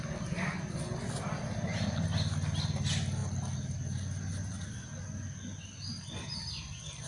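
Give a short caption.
Puppies eating from a metal tray: licking and clinking against the tray.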